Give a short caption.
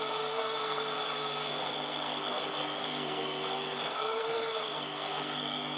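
Small brushed universal motor run on excess AC mains voltage, spinning at high speed with a loud whine while its brushes spark at the commutator.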